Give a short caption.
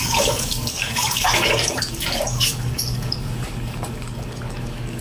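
Live blue swimmer crabs shifting in an aluminium pot: scattered small clicks and light crackling.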